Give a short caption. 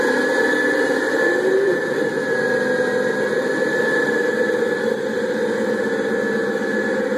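Komatsu articulated dump truck's diesel engine running steadily, with a steady high whine over the engine note.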